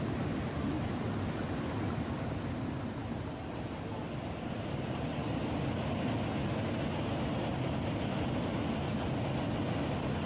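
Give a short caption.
River water rushing steadily over rocks.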